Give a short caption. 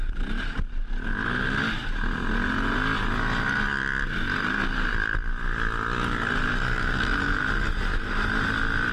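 KTM dirt bike engine on the move, revs rising and falling again and again as the rider works the throttle and gears.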